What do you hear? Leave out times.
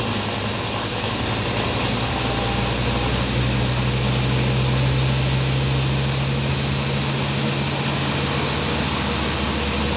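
Scania OmniCity single-deck bus heard from inside the passenger saloon: a steady low diesel engine hum with general ride noise.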